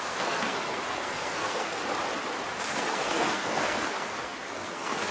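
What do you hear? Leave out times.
Sea waves washing against the shore: an even rushing noise that swells and fades a few times.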